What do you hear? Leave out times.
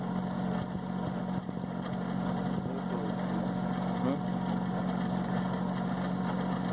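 Small gold concentrator running: a steady motor hum with water pouring from its spout into a tub.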